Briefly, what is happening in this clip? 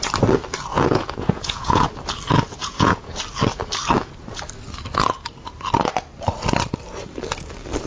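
Hard clear ice being bitten and chewed.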